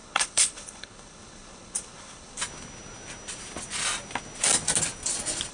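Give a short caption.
Hard plastic crystal shell case being handled and snapped onto a MacBook Air 11-inch: scattered light plastic clicks and taps.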